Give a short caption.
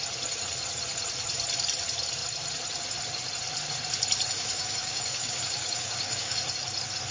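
Handheld power drill running steadily with a 1/4-inch glass bit grinding into 6 mm glass: a held whine with a slight waver over a strong high hiss, without a break.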